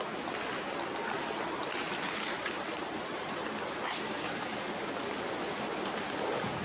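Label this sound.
insect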